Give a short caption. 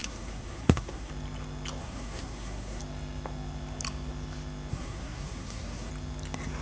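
Mouth-eating sounds of a man eating rice by hand from a steel plate.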